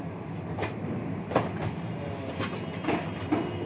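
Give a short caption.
City street traffic with buses passing close by: a steady low engine rumble.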